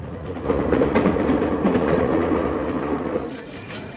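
Passenger train passing, a rumble with repeated clacks of the wheels on the rails, swelling up about half a second in and fading away near the end.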